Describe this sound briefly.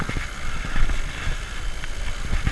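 Framed Alaskan fat-tire mountain bike riding over a dirt singletrack: a low rumble of tyres and motion that rises and falls, with frequent clicks, knocks and rattles as the bike jolts over bumps.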